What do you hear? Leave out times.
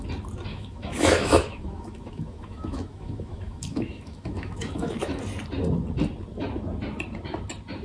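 Close mouth sounds of a person eating a handful of maize rice mixed with dal.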